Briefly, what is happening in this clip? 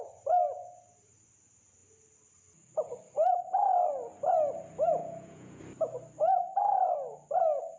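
Spotted dove cooing.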